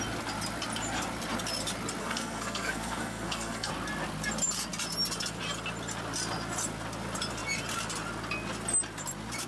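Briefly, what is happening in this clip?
Truck engine running steadily.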